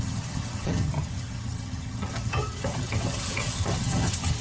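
Chopped onion and garlic sizzling in hot oil in a frying pan. There is a sharp knock about a second in, then a wooden spatula stirs them, scraping and clicking against the pan, toward the end.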